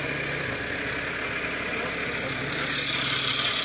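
Diesel tractor engines idling steadily, among them a Massey Ferguson tractor's close by. A higher hiss joins the drone about three-quarters of the way through.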